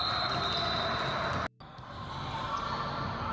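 Basketball game sound: a ball bouncing on the court amid background voices, with a high steady tone over the first second and a half. The sound cuts out abruptly for an instant about two seconds in, then carries on a little quieter.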